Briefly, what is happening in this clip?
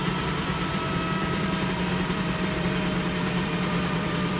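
Simson S51's 50 cc two-stroke single, fitted with twin exhausts, running off throttle on a roller dyno right after a full-throttle power run, with the roller and rear wheel spinning down; steady engine hum under higher tones that fall slowly.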